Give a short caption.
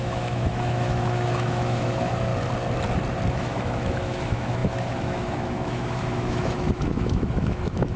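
Boat engine running steadily with a low, even hum, mixed with wind buffeting the microphone.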